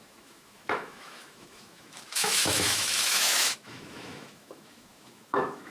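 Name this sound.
knife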